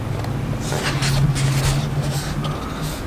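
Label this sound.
paper pages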